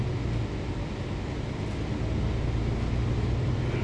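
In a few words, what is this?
bus engine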